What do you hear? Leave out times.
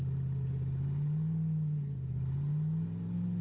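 Rock buggy's engine revving under heavy throttle as it climbs a steep sandstone ledge.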